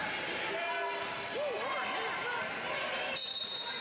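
Basketball game noise in a large echoing gym: a ball bouncing on the court and sneakers squeaking in a quick run of short rising and falling squeals about halfway through. A steady high tone starts near the end.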